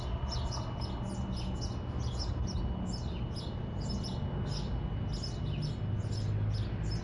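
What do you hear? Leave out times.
Small birds chirping rapidly and continuously, over the low steady rumble of a freight train moving away.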